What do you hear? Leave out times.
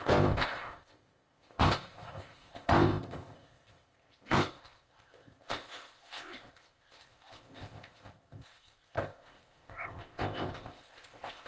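A series of heavy bangs and thuds, about six loud hits.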